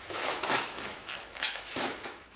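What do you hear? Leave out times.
Plastic bubble wrap crinkling and crackling in irregular bursts as it is pulled off a glass hookah base by hand.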